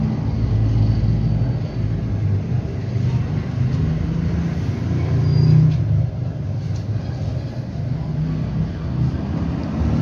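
Low, uneven mechanical rumble like a vehicle engine or road traffic, swelling and easing every second or two, under the soft sliding of a heavy flat iron over boski silk cloth.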